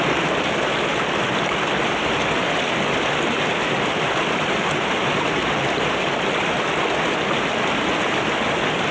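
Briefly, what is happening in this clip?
Shallow river water rushing over rocks and small rapids: a steady, even rush.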